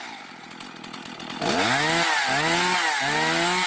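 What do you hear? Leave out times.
New Stihl MS 180 chainsaw's two-stroke engine running unloaded while the throttle is blipped over and over, each rev climbing and dropping back to idle. The first revs are longer.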